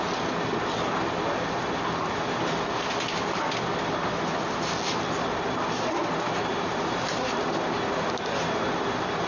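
Steady mechanical hum and rumble with a few faint clicks scattered through it.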